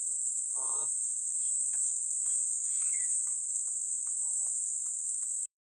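Steady high-pitched insect chorus. A short wavering call sounds about half a second in, and faint scattered clicks run underneath. The sound cuts off suddenly just before the end.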